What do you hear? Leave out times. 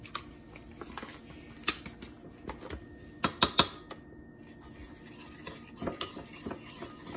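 Metal spoon stirring a thick lime glaze of powdered sweetener in a ceramic bowl, scraping and clinking against the sides in short spells.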